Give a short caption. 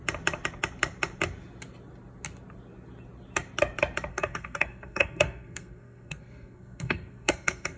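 Plastic chopsticks beating runny crepe batter in a glass bowl, clicking against the glass in quick runs of taps with short pauses between.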